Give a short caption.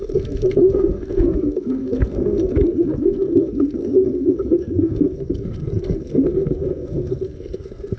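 Muffled underwater sound picked up by a submerged camera: a steady low rumble of water with scattered sharp clicks and knocks.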